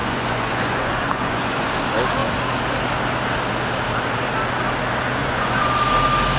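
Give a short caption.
City street traffic with a vehicle engine running close by as a steady low hum.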